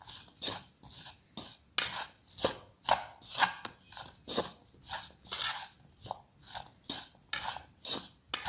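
A spoon stirring sliced okra and chickpea flour in a bowl: rhythmic scraping swishes, about two strokes a second, as the mix is stirred to coat the okra.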